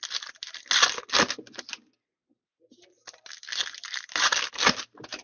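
Foil trading-card pack wrappers being torn open and crinkled by hand, in two bursts of tearing and crackling about three seconds apart.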